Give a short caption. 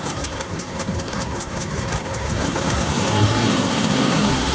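A 2000 Saturn SL's overhead-cam four-cylinder engine running just after starting on a fresh set of spark plugs.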